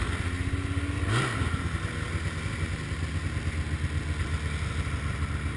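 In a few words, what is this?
snowmobile engine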